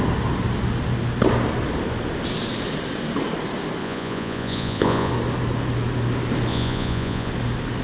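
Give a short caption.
Tennis ball struck back and forth with racquets in a baseline rally on an indoor hard court.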